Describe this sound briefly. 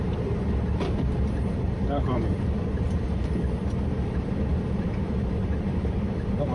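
Scania V8 truck engine running steadily under light load as the truck drives slowly, heard from inside the cab with a low rumble of the drive.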